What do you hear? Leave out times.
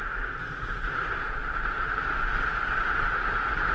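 Wind rushing over an action camera's microphone during a fast mountain-bike descent on tarmac.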